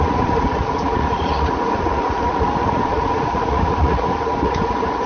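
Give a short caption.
Steady mechanical hum with a constant mid-pitched whine, under faint soft clicks and squishes of fingers mixing rice on a steel plate.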